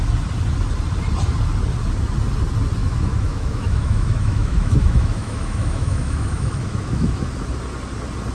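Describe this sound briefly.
A car driving along a road: a steady low rumble of tyres and engine, heard from the moving vehicle.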